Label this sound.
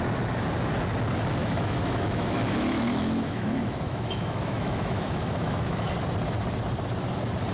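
motorcycle traffic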